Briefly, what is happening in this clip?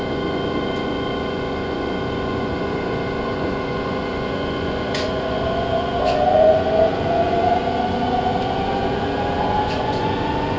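Inside a Keihan 3000 series electric train car: a steady hum of the car's electrical equipment with a few faint clicks.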